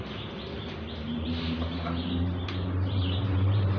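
A low, steady electrical hum from the electric bicycle's 12-volt battery and step-up inverter setup, growing louder in the second half, with a single sharp click near the middle. Birds chirp faintly in the background.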